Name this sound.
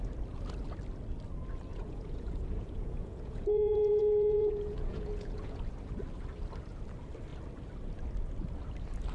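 foghorn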